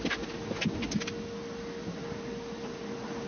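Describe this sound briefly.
Irregular metallic clicks and clinks of hand tools as a torque wrench and socket are worked on and off a motorcycle's steering-stem ring nut, with a steady faint hum underneath.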